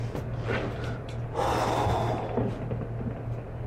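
A person breathing out audibly once, a soft breathy swell a little after one and a half seconds in, lasting under a second. Otherwise faint room noise with a low steady hum.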